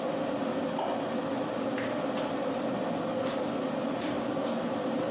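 A kitchen ventilation fan running steadily, a constant rushing hum with a held mid-pitched tone. A few faint clicks and taps come from hands working food over a stainless steel bowl.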